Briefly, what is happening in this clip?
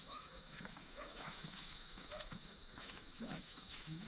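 A steady, high-pitched chorus of insects, with the irregular scuffs of footsteps on a paved path and steps.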